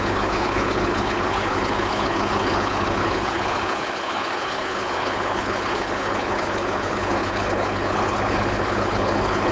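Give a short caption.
BvL vertical feed mixer running steadily as it mixes straw and fodder in its tub, with an engine humming without change underneath.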